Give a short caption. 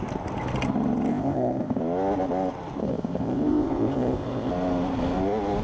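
Husaberg off-road motorcycle engine at race pace, revving up through the gears. Its pitch climbs and drops again at each shift several times, with rough wind and trail noise between the pulls.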